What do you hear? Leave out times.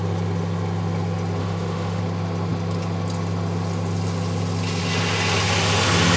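Philips SL 202 front-loading washing machine draining between rinses.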